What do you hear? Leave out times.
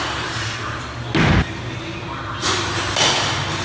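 An alloy-barrel youth baseball bat hitting pitched balls, mixed with balls thudding into the batting-cage netting and wall.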